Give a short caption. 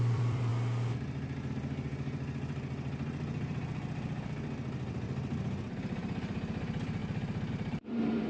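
Diesel engines of road-paving machines running steadily.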